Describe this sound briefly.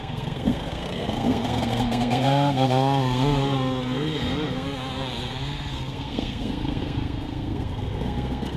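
Several two-stroke enduro motorcycle engines running at idle close by, including the rider's own Husqvarna TE 300.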